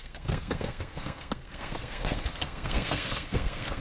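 Rustling and clatter of bags and objects being handled, many small irregular knocks and crinkles.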